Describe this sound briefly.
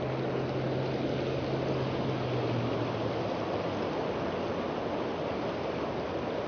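Swollen river in high water rushing past the bank: a steady wash of moving water.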